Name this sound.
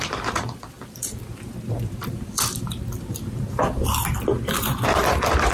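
chewing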